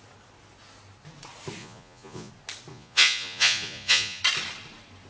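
About eight sharp slaps and swishes of hands and uniforms during close-contact martial-arts practice. They are faint at first and louder from about three seconds in.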